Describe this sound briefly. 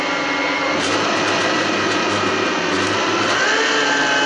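Countertop blender motor running steadily, puréeing cooked tomatoes with their seeds.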